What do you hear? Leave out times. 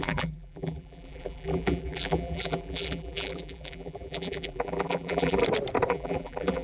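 Hand ratchet clicking in quick runs as fasteners on the diesel fuel filter housing are turned.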